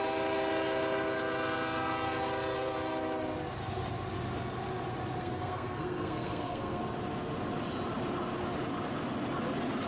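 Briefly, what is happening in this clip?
Canadian Pacific GE ES44AC locomotives sound their air horn for a grade crossing.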